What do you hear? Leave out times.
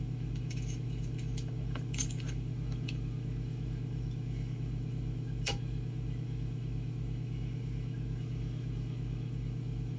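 Steady low mains hum from powered-up transformers feeding a valve transceiver at half voltage.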